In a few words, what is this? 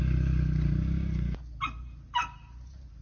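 engine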